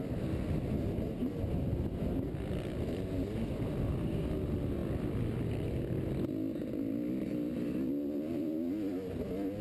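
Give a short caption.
1989 Honda CR500's 491 cc two-stroke single-cylinder engine, ridden hard round a motocross track. The engine pitch climbs and falls again and again with throttle and gear changes.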